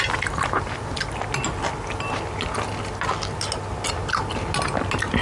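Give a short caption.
Close-miked chewing of rice with garlic-fried pork, with scattered sharp clicks of a metal spoon on a ceramic plate. A faint steady hum runs underneath.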